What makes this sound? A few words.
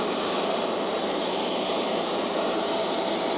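diesel locomotive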